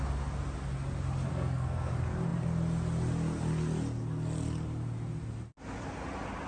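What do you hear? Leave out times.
Motor vehicle engine and traffic noise.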